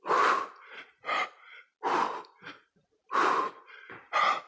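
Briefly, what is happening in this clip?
A man breathing hard during exercise.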